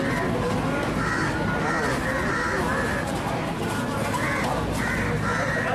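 A kabaddi raider's continuous chant during a raid: the same short, hoarse call repeated quickly about twice a second.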